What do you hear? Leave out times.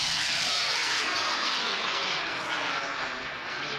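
Radio-controlled model jet's turbine engine making a close pass.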